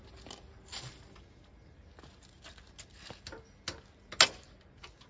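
Scattered small clicks and knocks of objects being handled, the loudest a single sharp click about four seconds in.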